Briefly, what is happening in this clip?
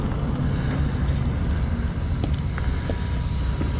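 Steady low rumble of wind buffeting the microphone while riding a bicycle.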